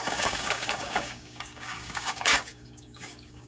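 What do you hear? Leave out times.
Paper pages of a picture book rustling as they are turned by hand.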